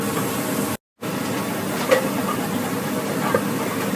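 Pancake batter frying in a pan: a steady sizzle that cuts out briefly about a second in, with a couple of faint clicks of the spatula against the pan in the second half.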